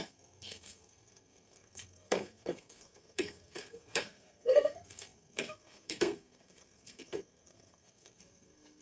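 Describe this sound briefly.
Noodles being eaten fast, close to a clip-on microphone: irregular wet clicks and smacks of chewing, lip-smacking and slurping chowmein.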